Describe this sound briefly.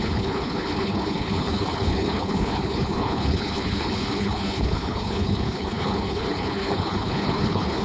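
Helicopter hovering close by: a steady rotor and turbine noise with a thin, high, unchanging whine over it.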